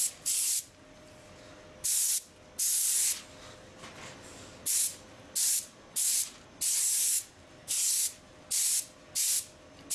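Gravity-feed paint spray gun spraying clear coat in short trigger pulls: about a dozen hissing bursts of air and paint, each under a second, with a steady quieter background noise between them.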